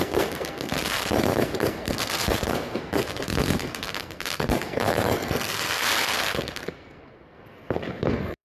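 Pinto 'Sydney' compound firework battery (188 shots, 25–30 mm) firing its last shots: rapid bangs of shells bursting in the air, with a steadier noisy stretch about five and a half seconds in. It then dies away to two last bangs near the end, and the sound cuts off abruptly.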